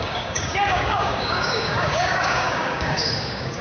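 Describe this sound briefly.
Players' and spectators' voices calling and shouting in a gymnasium during a volleyball rally, with the sharp smacks of hands hitting the ball.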